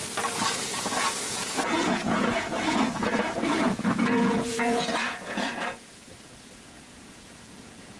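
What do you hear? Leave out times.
Spice masala, just topped with hand-ground cumin, fennel and coriander seed paste, sizzling loudly in hot oil in a large iron pot.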